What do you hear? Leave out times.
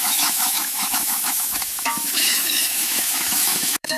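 Mutton frying in ghee in a metal pot over a wood fire, sizzling steadily.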